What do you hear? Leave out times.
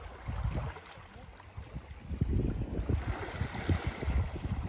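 Calm sea water washing gently on a pebble shore.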